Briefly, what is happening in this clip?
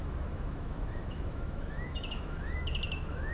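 A songbird sings a few short rising notes.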